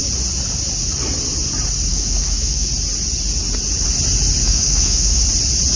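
A chorus of summer cicadas with a steady, high-pitched drone, over a low rumble of distant city traffic, with a few faint crunches from sika deer cropping the lawn grass. The sound cuts off abruptly near the end.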